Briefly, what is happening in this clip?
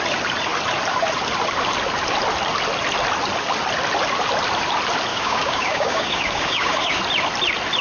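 Soundtrack of a bird video playing through a television's speakers: a steady, stream-like trickling rush with a few short, high bird chirps and brief runs of fast ticking.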